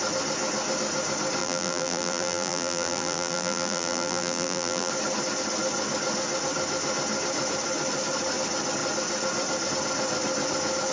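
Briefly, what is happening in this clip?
Milling machine running steadily with a freshly sharpened end mill face-cutting aluminium 1 mm deep.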